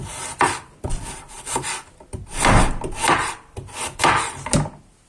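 Kitchen knife slicing raw carrots into thin rounds on a wooden cutting board: a series of crisp, irregular cuts, each ending in a tap of the blade on the board, about seven or eight in all, stopping near the end.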